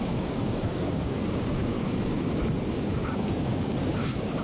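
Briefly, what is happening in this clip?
Rushing river water pouring over rocks in a cascade, a steady loud noise.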